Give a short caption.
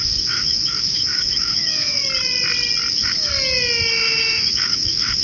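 Soundtrack of night-time animal calls: a steady high insect-like drone under rapid pulsing chirps.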